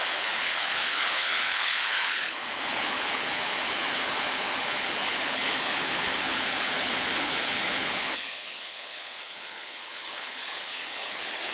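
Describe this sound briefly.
KuangYung MRS multi-blade rip saw running and ripping timber into strips, a loud steady sawing noise.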